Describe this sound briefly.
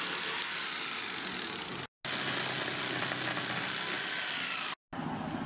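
A run of power-tool noise in short clips that each cut off abruptly. In one of them an electric jigsaw saws through a wooden board, its motor pitch rising and falling. The last clip is a quieter steady hum.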